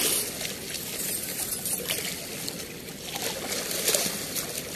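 Steady rush of flowing water, with a few light clinks and rustles as a cast net's chain weights and mesh are handled, the sharpest clink right at the start.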